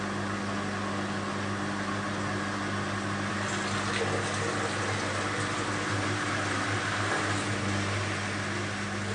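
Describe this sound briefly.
BEKO WMY 71483 LMB2 front-loading washing machine tumbling laundry in water: the inverter drive motor hums steadily under the water sloshing in the drum.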